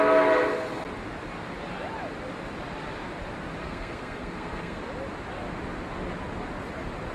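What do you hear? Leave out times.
Steam locomotive whistle blowing two blasts.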